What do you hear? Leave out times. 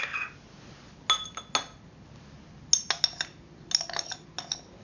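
A spoon clinking and tapping against a glass bowl and a saucepan as cocoa powder is scooped into the pot: irregular clusters of sharp clinks, some with a brief high ring.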